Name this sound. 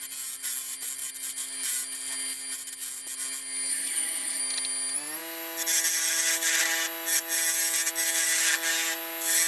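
wood lathe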